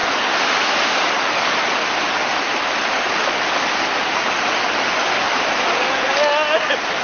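Steady rush of falling water, like a waterfall or cascade, holding an even level throughout. A short, high-pitched shout or laugh rises over it near the end.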